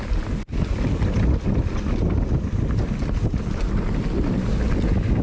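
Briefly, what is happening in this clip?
Wind buffeting the microphone of a mountain bike's camera during a descent, mixed with tyre rumble and the bike rattling over a stony dirt trail.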